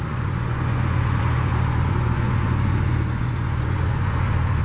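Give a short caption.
2018 Kawasaki Ninja 1000's inline-four engine idling steadily through its stock exhaust.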